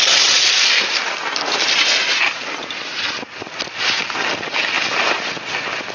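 Skis hissing through snow, loudest in the first second or so as the skier passes close, then fainter and uneven as they ski away.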